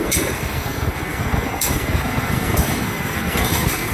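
Steady wind buffeting on the microphone and engine hum while riding on the back of a motorbike through scooter traffic, with three brief high clicks.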